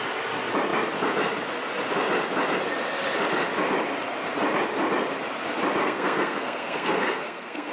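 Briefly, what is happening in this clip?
Seibu electric commuter train running past over station track and pointwork, its wheels clattering over rail joints.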